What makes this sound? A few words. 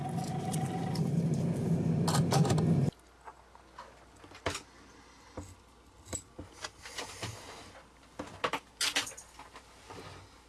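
airbrush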